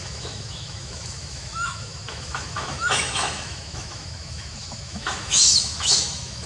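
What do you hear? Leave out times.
Macaques on a corrugated metal roof.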